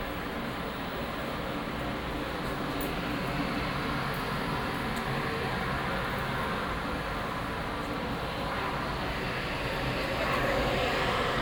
Changhua Station, Taiwan - walking in the Station
walking in the Station, From the station hall to the platform
Changhua County, Taiwan, 19 January